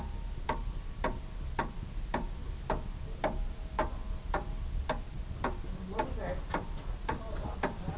Croft House Museum, Boddam, Dunrossness, Shetland Islands, UK - The old clock ticking on the mantelpiece
This is the sound of the old clock ticking on the mantelpiece in the Croft House Museum. These old clocks were fashionable at one time in Shetland, and you can often hear them ticking away in the background of oral histories from the 1960s and 70s recorded in people's homes. This is just recorded with the onboard microphones of the EDIROL R-09.